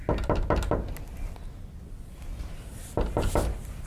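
Knocking on a door: four quick raps, then after a pause three more raps near the end.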